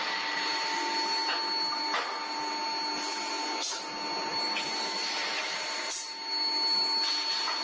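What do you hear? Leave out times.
Forging-line machinery noise around an electric screw press.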